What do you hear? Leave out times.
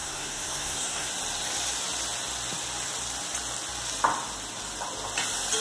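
Chopped onion sizzling as it fries in hot oil with a mustard-seed and curry-leaf tempering in an aluminium pot.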